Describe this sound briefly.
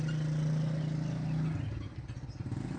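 A motor vehicle's engine running close by.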